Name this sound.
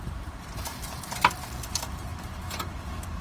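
metal hardware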